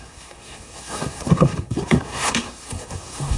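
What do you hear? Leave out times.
A package being opened and handled by hand: rustling and scraping of the packaging, with several knocks and clicks as the contents are moved and set down.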